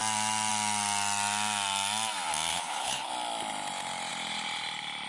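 Gas chainsaw running steadily under load as it saws a coconut log into lumber, its engine pitch dipping and rising a little over two seconds in, then running on.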